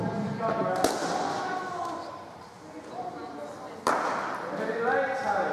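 Sharp knocks of cricket balls striking bats, matting and netting in an echoing indoor hall: three strikes, the loudest right at the start, another about a second in and one about four seconds in. Voices carry faintly from the hall.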